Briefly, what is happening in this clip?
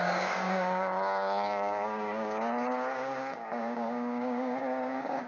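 Peugeot 307 F2000 rally car's engine revving hard through gear changes, pitch climbing and dropping as it passes, in several short passes joined by sudden cuts; tyres squeal at times in the corners.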